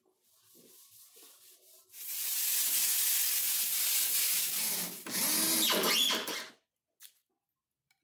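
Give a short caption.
A run of woodshop tool sounds.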